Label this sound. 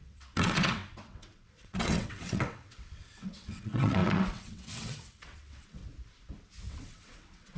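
circular saw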